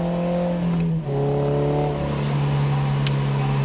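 Car engine pulling under acceleration, its pitch rising a little. About a second in it shifts up a gear: a brief dip and a step down in pitch. It then runs on steadily at the lower pitch.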